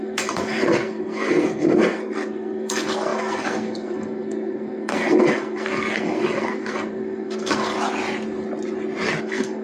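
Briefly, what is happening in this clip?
A large metal spoon scraping and knocking inside an aluminium pot as chana dal and turnip pieces are stirred into the gravy.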